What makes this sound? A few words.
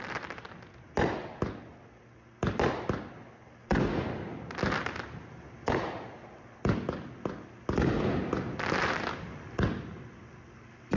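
fireworks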